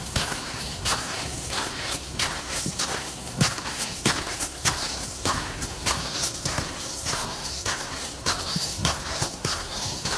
Saint-Mammès, France - Bridge on the Loing river
Walking on the completely frozen wooden bridge over the Loing river.